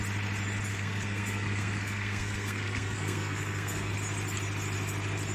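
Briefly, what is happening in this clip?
A Mahindra Arjun 605 DI MS tractor's four-cylinder diesel engine running at a steady, even speed, heard from the driver's seat as the tractor pulls a tillage implement through the field.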